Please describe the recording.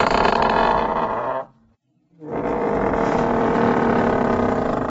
Sound effects > Objects / House appliances
A large wooden door being swung slowly, making a very loud creaking sound